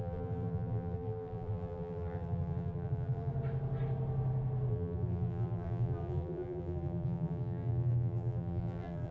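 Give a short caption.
Inside a 2008 New Flyer D35LF transit bus under way: a deep, steady rumble from its Cummins ISL diesel, with thin whining tones from the Allison driveline that slowly fall in pitch.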